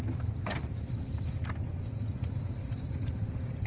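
Chain weights of a cast net clinking a few times as the net is hauled over the gunwale and piled on a boat's deck, over a steady low rumble.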